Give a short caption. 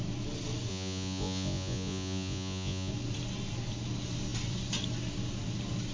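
Meat and vegetables sizzling on a steel teppanyaki griddle, with a few sharp metal clicks from the chef's spatulas, over a steady low hum.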